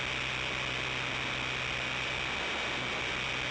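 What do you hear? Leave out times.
RC Super Cub LP float plane's electric motor and propeller heard from an onboard camera: a loud, steady drone with a high whine over rushing wind noise.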